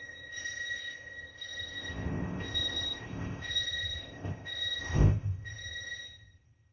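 Door-closing warning on a Siemens C2 Munich U-Bahn train: a high beep that repeats about once a second, about seven times. Under the beeps the sliding doors run shut with a low rumble and close with a loud thud about five seconds in.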